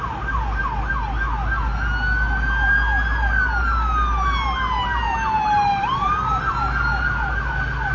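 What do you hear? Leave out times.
Police car sirens on a highway, switching between a slow rising-and-falling wail and a rapid yelp, over the low rumble of road traffic.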